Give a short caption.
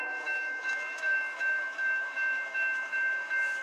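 A Union Pacific GE ES44AC locomotive sounds its horn on approach to a grade crossing: two long blasts, a short one and a final long one.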